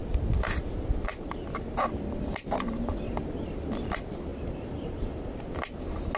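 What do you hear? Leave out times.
Kitchen knife chopping green chillies on a wooden cutting board: about ten sharp knocks of the blade on the board, unevenly spaced.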